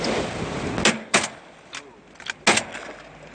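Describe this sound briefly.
Four shotgun shots from the boat.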